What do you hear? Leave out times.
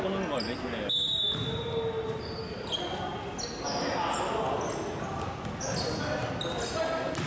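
Basketball game on a hardwood gym floor: a ball bouncing on the court, with sneakers squeaking briefly a couple of times, echoing in a large hall.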